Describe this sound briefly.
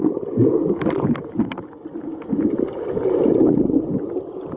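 Muffled water noise heard underwater in a swimming pool: a loud, uneven low rushing with bubbles gurgling and scattered sharp clicks as swimmers move around the submerged microphone.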